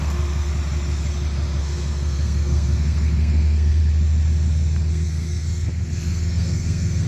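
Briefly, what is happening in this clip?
Diesel transit bus engine running with a loud, steady low rumble.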